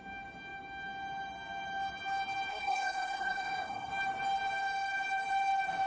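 Indian Railways express locomotive's horn held in one long, steady blast as the train approaches at speed, growing louder. Its pitch drops slightly as the locomotive passes near the end, where the rush of the train starts to build.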